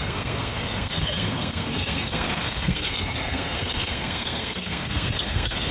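Backyard ambience: a steady high-pitched whine over a low rumble, with a few soft clicks as a blue jay handles peanuts and hops on a wooden tray feeder.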